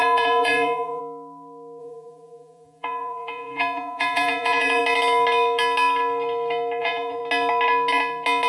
Playing with the statues on the center of Belgium. In first, knocking three times the metal plates, and after reading all the writings in the metal with a small stone. Recorded with two contact microphones.